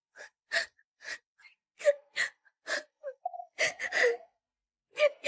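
A young woman sobbing: a string of short, breathy gasping sobs, with a brief whimper about halfway through.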